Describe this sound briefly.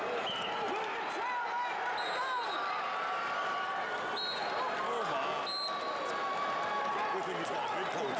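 Arena crowd of many voices shouting and calling over each other during a heavyweight wrestling bout.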